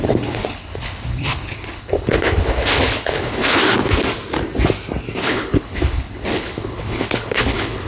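Footsteps walking along a tiled corridor floor: irregular taps and scuffs, louder around three and a half seconds in, with a sharp click near the end.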